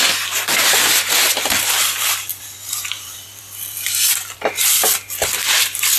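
Paper towel rustling and crinkling as it is dabbed and wiped over a resin-wet fibreglass patch on a model glider wing, soaking up excess epoxy. It comes in two stretches of quick scrapes, with a short lull about two and a half seconds in.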